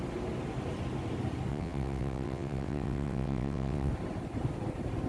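Ship's machinery running with a steady low drone.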